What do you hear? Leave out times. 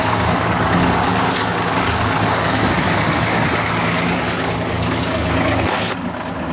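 Pickup truck engine running and revving through a mud hole, heard from inside the cab, its pitch rising and falling.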